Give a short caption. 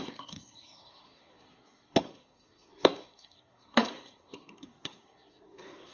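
Poultry in a yard.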